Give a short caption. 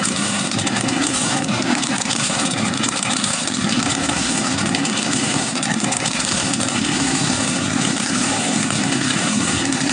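Supercharged engines of a multi-engine modified pulling tractor running hard under load, the pitch rising and wavering up and down.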